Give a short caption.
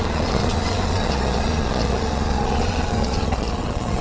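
Yamaha Grizzly 700 ATV's single-cylinder four-stroke engine running under steady throttle.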